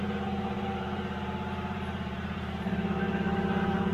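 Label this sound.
motor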